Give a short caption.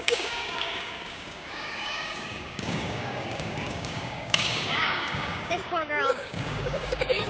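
Echoing gymnasium ambience: distant voices and the occasional thud of a basketball bouncing.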